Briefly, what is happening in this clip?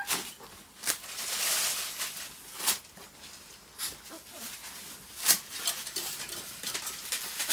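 Chihuahua whimpering from its crate.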